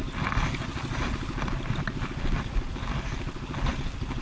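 A small fishing boat's engine running steadily at idle, a fast even chugging, with a few brief sharper sounds on top as the net is hauled aboard.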